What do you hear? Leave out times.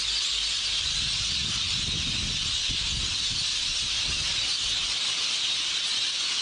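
A dense, steady insect chorus: a loud, unbroken high buzzing hiss.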